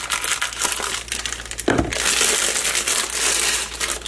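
Clear plastic bag crinkling and rustling as it is handled and pulled off a knife, with a sharp knock about two seconds in.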